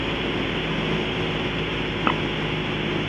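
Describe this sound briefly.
Cabin noise of a Piper PA-28-180 Cherokee Archer's four-cylinder Lycoming O-360 engine and propeller in flight, a steady drone on final approach.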